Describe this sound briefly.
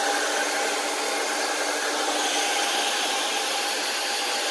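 Hot Tools Pro Artist 2000-watt ionic hair dryer running steadily: a continuous rush of air with a fan tone.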